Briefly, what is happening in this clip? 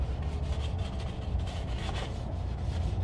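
Hand sanding with a block wrapped in 320-grit wet-and-dry sandpaper, rubbing back and forth over primer and spray putty on a car's roof panel to flatten it before the top coat.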